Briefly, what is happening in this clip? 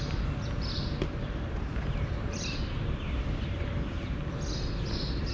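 A bird calling with short, high, downward-sweeping chirps over a steady low rumble.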